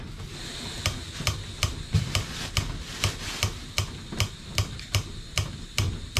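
Piezo igniter of a gas canister stove clicked over and over, about three sharp clicks a second, while the stove fails to light. The hikers suspect the high altitude is keeping the igniter from sparking.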